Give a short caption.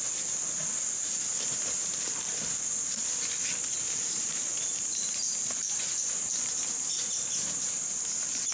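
A steady, high-pitched drone of insects.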